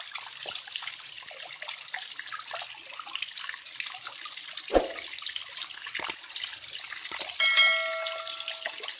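Water falling and splashing over rocks, a steady hiss that stops abruptly near the end. About halfway there is a loud thump, then two sharp clicks and a brief ringing chime.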